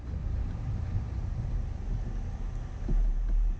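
Wind rumbling on the microphone, with a light knock a little over two and a half seconds in.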